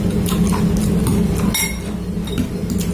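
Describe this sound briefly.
Metal fork and spoon clinking and scraping against a glass bowl of noodles: scattered irregular clicks, a few of them ringing briefly. A steady low hum runs underneath.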